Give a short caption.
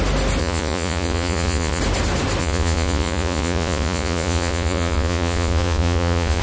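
Coloured pencil scratching steadily on paper as an area is shaded in.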